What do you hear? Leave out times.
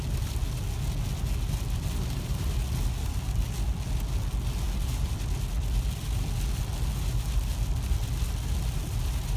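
A car driving at highway speed in heavy rain, heard from inside the cabin: a steady low road and engine rumble under an even hiss of rain and wet-road spray, with the ticking of raindrops striking the windshield.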